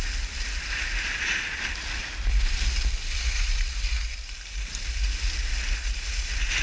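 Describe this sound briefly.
Wind buffeting the microphone in low, gusty rumbles, over the hiss and scrape of skis sliding on snow, which swells and fades in waves as the skis turn.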